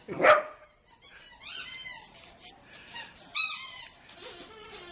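A dog barking once, sharply, then giving high-pitched whines and yips, twice more.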